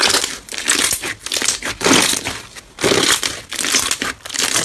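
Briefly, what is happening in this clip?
Hands squeezing and pressing slime, giving sticky pops and crackles.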